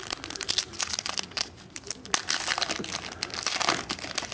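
Foil trading-card pack wrappers crinkling and crackling in the hands as packs are handled and crumpled, in dense irregular bursts that are thickest in the middle and again near the end.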